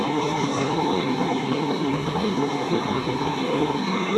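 Handheld gas torch burning with a steady, unbroken hiss while its flame heats the copper pipe joints on an air-conditioner compressor.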